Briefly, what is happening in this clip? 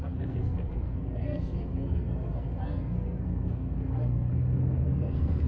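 Steady engine and road rumble of a moving bus heard from inside the passenger cabin, its engine tones shifting in pitch.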